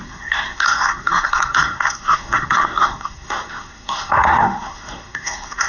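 Plastic clicking and scraping as a white plastic lamp holder's threaded cover is screwed onto its base by hand: a quick run of small ratcheting clicks, then a louder single scrape about halfway through, followed by a few lighter clicks as a bulb is fitted into the holder.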